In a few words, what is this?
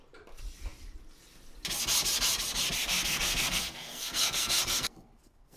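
whetstone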